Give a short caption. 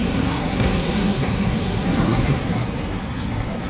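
Inside a Siemens C651 train car standing at a platform.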